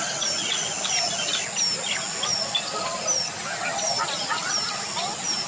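A chorus of wild birds calling and chirping, with a thin, high, falling whistle repeated over and over among many shorter chirps and calls.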